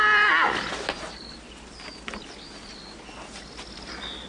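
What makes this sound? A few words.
horse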